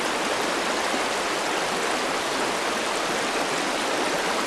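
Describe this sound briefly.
Fast river rapids rushing over rocks: a steady, unbroken rush of whitewater.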